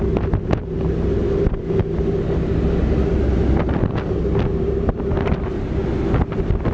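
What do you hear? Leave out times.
Steady drone of a Short Skyvan's twin turboprop engines mixed with wind rushing past the open rear ramp door.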